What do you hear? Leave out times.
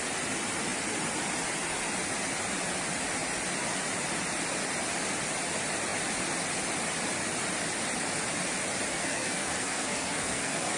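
Rushing water of rocky river rapids below a waterfall, a steady, even noise of white water pouring over stones.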